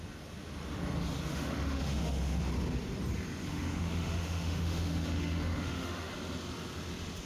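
Low, steady engine hum of a motor vehicle going by, swelling about half a second in and easing off toward the end.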